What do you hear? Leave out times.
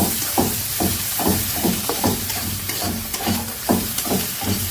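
Onions, ginger-garlic paste and turmeric sizzling in hot oil in a metal kadai while a spatula stirs and scrapes them against the pan in quick, repeated strokes.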